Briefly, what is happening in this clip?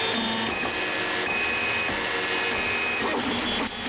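Printrbot Go Large V2 3D printer printing.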